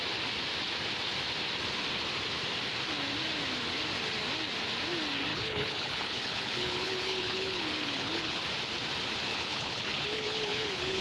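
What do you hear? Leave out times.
Heavy rain pouring down: a steady, unbroken hiss of rain falling on the yard and the wet porch tiles.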